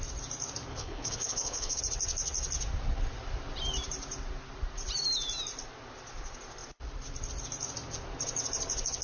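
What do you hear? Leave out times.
Hummingbird at a flower, giving a few short high chirps over a steady low hum.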